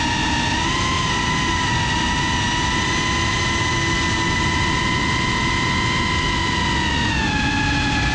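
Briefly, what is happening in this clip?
FPV quadcopter's motors and propellers whining at a steady high pitch in fast flight, over a rush of wind noise.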